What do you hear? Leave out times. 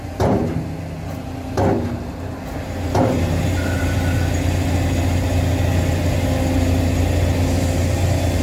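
Excavator-mounted hydraulic impact pile driver hammering a pile.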